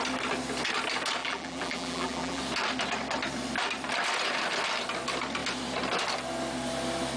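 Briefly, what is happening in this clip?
Kubota KX71-3 mini excavator's diesel engine running steadily under hydraulic load, while its steel bucket scrapes and clanks against stones and soil in a trench.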